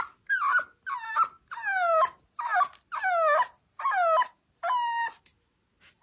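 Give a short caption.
Rottweiler puppy whining in a string of short cries, each falling in pitch, while its nails are clipped.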